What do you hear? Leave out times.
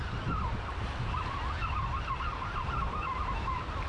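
A baitcasting reel being cranked to bring in a hooked fish, its gears giving a whine whose pitch wavers as the cranking speeds up and slows.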